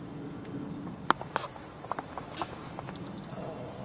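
Knife slitting open a cabezon's belly on a stone cutting board: a few sharp clicks and snaps, the loudest about a second in, over a low steady background.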